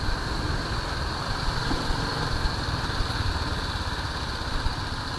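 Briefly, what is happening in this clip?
BMW G 310 GS single-cylinder motorcycle engine running steadily while the bike is ridden along a dirt trail, mixed with steady riding noise.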